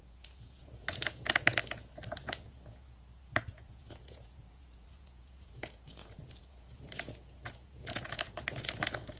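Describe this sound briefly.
Hands crushing and crumbling pressed chunks of chalky white powder, with soft crunches and crackles coming in irregular bursts.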